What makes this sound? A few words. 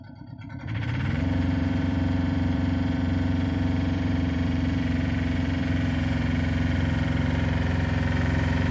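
diesel engine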